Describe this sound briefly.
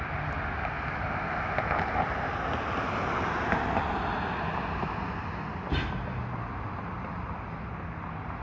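A car passing on a wet road: tyre hiss and engine noise rise and fade over a steady low engine hum.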